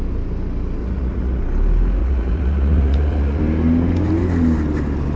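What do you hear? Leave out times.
Wind rush and tyre noise from riding a Kaabo Mantis electric scooter at speed.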